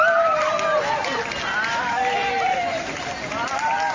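A group of people singing together while dancing in a ring, several voices overlapping and holding long notes.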